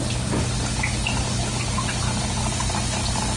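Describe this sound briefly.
Reef aquarium water trickling, with scattered small drips over a steady low hum.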